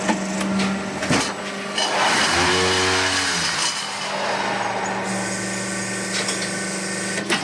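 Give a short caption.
Fly ash brick making machine running.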